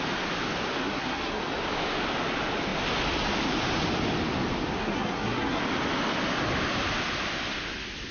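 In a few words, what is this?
ocean waves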